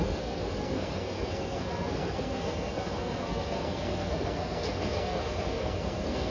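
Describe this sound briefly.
Hankyu Railway commuter train heard from inside the car while under way: a steady rumble of wheels on rail.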